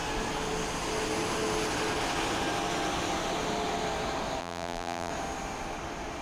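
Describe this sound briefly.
Self-propelled rail track maintenance machine travelling along the track past the listener: a steady diesel engine drone with a held whine over the rumble of the machine on the rails.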